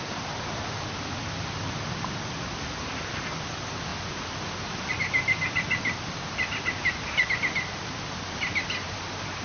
Sunday in the open countryside
Sunday afternoon in the open countryside, airy and calm.